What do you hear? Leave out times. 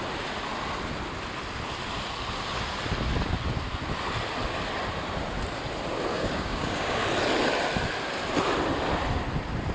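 Sea surf breaking and washing over rocks, with gusting wind buffeting the microphone.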